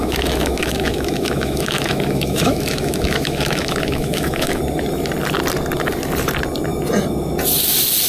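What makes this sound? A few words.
frying pan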